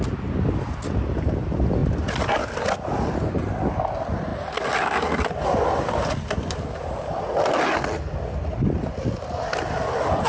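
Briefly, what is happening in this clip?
Skateboard carving a concrete pool: a continuous rumble of wheels rolling over concrete, broken by many sharp clacks and grinding scrapes as the trucks hit and slide along the pool coping.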